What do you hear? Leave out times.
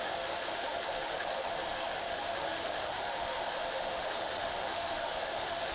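Portable electric PCP air compressor running steadily, its motor and cooling fan working as the pressure builds with the drain closed.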